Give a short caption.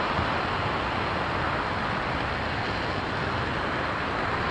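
RS-25 hydrogen-fuelled rocket engine firing at full thrust in a hot-fire test: a continuous, dense rushing roar of exhaust that swells and eases slowly without a break.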